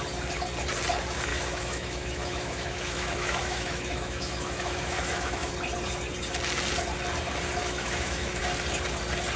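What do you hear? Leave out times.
Water running steadily from a tap into a stainless steel sink, with a steady hum underneath.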